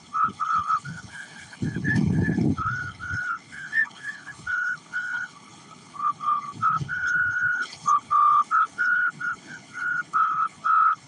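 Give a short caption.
A man whistling a tune as a steady string of short notes stepping up and down.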